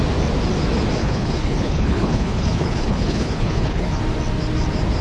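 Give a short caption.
Wind buffeting the camcorder's microphone: a steady low rushing noise with no other clear sound.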